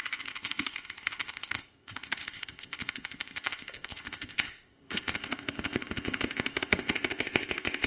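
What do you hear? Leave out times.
Blitzwolf BW-KB1 mechanical keyboard with red switches, its stabilized modifier keys pressed over and over in bursts of fast clacks with short pauses between. The stabilizers sound clean, with no spring noise.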